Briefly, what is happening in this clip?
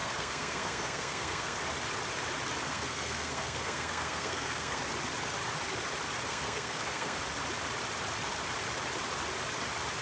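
Water spilling over the stone ledges of a small garden waterfall and splashing into the pool below, a steady, even splashing with no change.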